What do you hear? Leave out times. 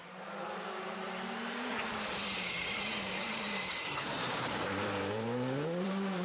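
Škoda Fabia R5 rally car's turbocharged 1.6-litre four-cylinder engine revving hard, its pitch climbing through each gear and dropping at the shifts as the car accelerates past. Several separate runs follow one another, with abrupt breaks between them.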